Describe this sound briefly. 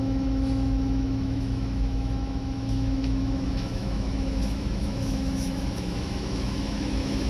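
Steady machinery drone of an offshore drilling rig: a low rumble with a few steady hum tones over it, with a few faint clicks.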